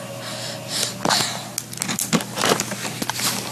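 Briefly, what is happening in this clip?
Plastic cracker sleeve crinkling and crackling in irregular spurts as a toddler's hand rummages in the cracker box for a cracker.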